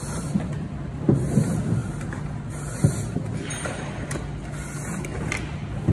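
A firefighter breathing on an SCBA, the mask regulator hissing with each breath every second or two, with knocks and bumps of gear against the wooden crawl prop and a steady low hum underneath.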